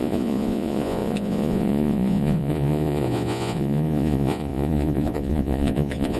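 Rally car engine heard from inside the cockpit, holding steady revs, then dropping as the driver comes off the throttle, and picking up again about three and a half seconds in. Rough road and tyre noise with a run of short knocks and clatter fills the last few seconds.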